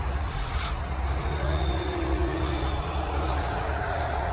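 Crickets chirping steadily, with a low wind rumble on the microphone. A faint hum from the distant model plane's electric motor comes through about halfway in and again near the end.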